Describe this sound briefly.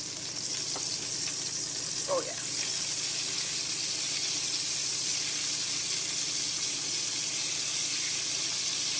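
Chunks of beef chuck searing in hot fat in an enameled cast-iron Dutch oven on an induction hob, with a steady sizzle as they brown.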